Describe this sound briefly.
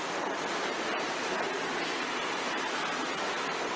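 New York City subway train running steadily through an underground station, a continuous loud noise with faint clicks from the wheels on the rails.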